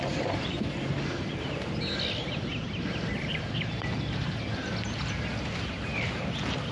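Birds chirping in short calls over a steady low background noise, with one sharp click a little past halfway.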